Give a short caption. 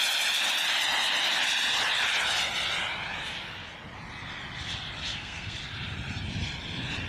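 JetCat P20SX miniature kerosene turbine in a foam MB-339 model jet whining in flight.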